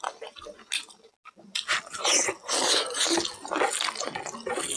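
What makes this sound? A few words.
chewing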